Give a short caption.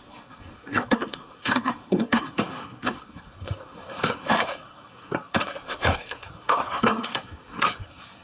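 Irregular knocks, clicks and a brief scrape of hands handling an amplifier cabinet, a metal tool and its circuit board, with no steady rhythm.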